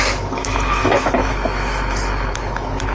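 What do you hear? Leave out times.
Steady low hum inside the cabin of an idling 1997 Cadillac DeVille, its 4.6-litre Northstar V8 running with the climate control on, with a few faint clicks.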